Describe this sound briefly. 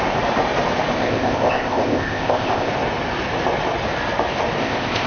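Indian Railways WDM3D ALCO diesel locomotive passing at speed.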